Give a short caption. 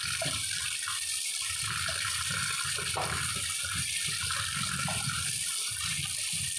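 Tap water running into a stainless steel sink, splashing as mushrooms are rinsed and rubbed by hand in a plastic colander. Occasional small knocks come from the colander against the sink.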